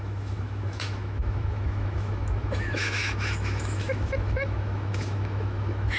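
German Shepherd chewing and tossing a cardboard sign: scattered rustling and crinkling of the card with a sharp click early on and a few short high squeaks about the middle, over a steady low hum.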